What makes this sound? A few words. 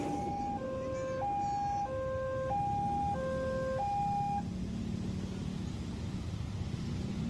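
siren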